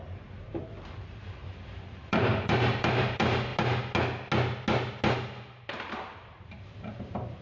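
Hammer blows on a punch or screwdriver set against the fuel tank's sender lock ring, driving the ring round: nine sharp strikes at about three a second, then a few lighter taps.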